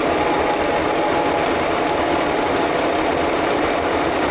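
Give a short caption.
Singer M1500 electric sewing machine running, stitching steadily.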